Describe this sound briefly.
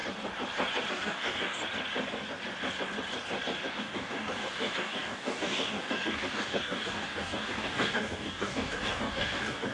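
Small steam tank locomotive hauling a train of coaches, its exhaust beating in a quick steady rhythm with wheel and rail clatter and steam hiss. The sound grows steadily louder as the train approaches.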